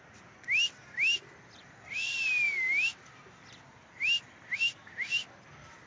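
A person whistling in short, quick rising chirps, in twos and threes, with one longer whistle that dips and then rises again about two and a half seconds in.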